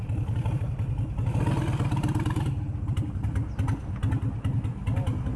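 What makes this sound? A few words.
motorcycle engine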